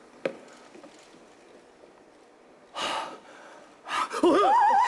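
A performer's sharp, noisy intake or exhale of breath about three seconds in, then a loud man's voice wavering up and down in pitch near the end, over quiet stage room tone with a single click early on.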